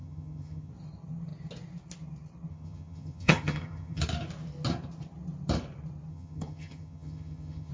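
A metal wire cooling rack set down on a kitchen countertop: one sharp clatter about three and a half seconds in, then a few lighter knocks as the rack settles and a corn cob is laid on it. A low steady hum runs underneath.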